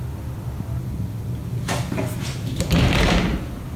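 A door being handled: a few sharp clicks from about two seconds in, then a louder rush of noise about three seconds in that dies away within half a second.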